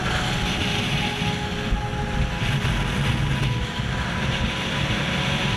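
Wind rushing over the microphone of a Suzuki sport bike at highway speed. The bike's engine runs underneath at a steady pitch, with no revving or shifting.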